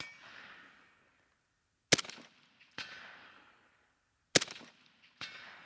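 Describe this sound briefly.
Suppressed IWI Tavor 7 rifle in .308 fired in slow aimed shots to check its zero.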